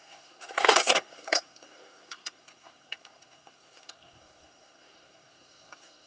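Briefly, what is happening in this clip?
Small metal clicks and clinks of hand tools on steel brake line fittings as a replacement line is fitted at the front wheel, scattered and irregular.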